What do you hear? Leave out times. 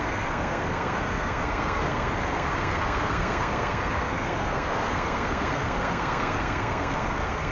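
Electric brushless motor (NTM 35-30A, 1400kv) and 9x6 propeller of a Bixler 2 RC plane running at steady cruise throttle: a high, nearly constant whine under loud rushing wind on the onboard camera's microphone.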